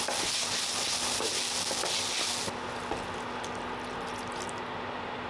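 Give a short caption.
Kimchi, onion and rice sizzling in a frying pan, stirred with a wooden spatula that scrapes and clicks against the pan.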